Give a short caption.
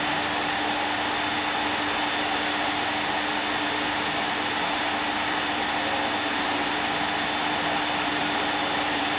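Steady mechanical whir with a constant low hum and a fainter high whine, unchanging throughout.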